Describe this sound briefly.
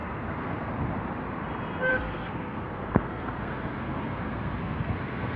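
Steady city street traffic noise.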